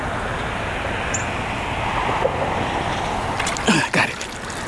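Steady, fairly loud outdoor background rumble with no distinct events in it. A brief shout comes in about three and a half seconds in.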